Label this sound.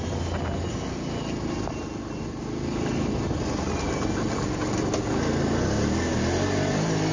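ATV engine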